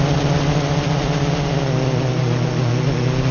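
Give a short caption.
Blade 350 QX quadcopter's electric motors and propellers humming as heard from its onboard camera, the pitch dipping and rising with throttle changes.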